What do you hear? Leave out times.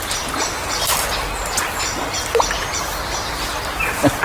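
Gentle river flow as a steady hiss, with scattered short bird chirps and a few small clicks.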